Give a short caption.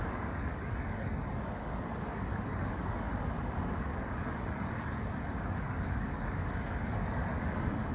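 Steady low background rumble of outdoor noise.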